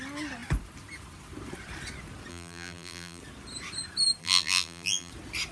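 A flock of rainbow lorikeets screeching and chattering, with a burst of short, loud, shrill screeches in the last couple of seconds. A low thump about half a second in.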